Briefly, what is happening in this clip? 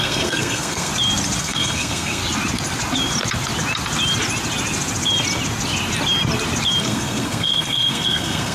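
A horse's hoofbeats on sand arena footing, an uneven run of soft knocks.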